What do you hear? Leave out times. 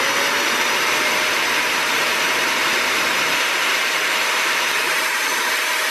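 Metal lathe running with a steady hum, turning an engine valve.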